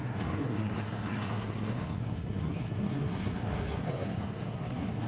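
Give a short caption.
Motorcycle engines running steadily at cruising speed, their pitch drifting slightly, over a constant rush of wind and road noise.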